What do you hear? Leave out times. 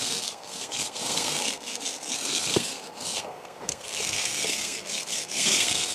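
Paint roller loaded with paint rolling back and forth along fibre-cement Hardie plank weatherboards.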